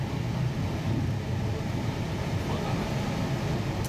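Steady cockpit noise of an Airbus A320 taxiing: a low hum with hiss from the engines and the cockpit air flow. A brief high click about four seconds in.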